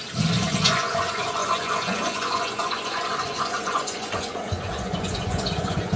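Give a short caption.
Toilet flushing: a sudden rush of water swirling and gurgling down the bowl.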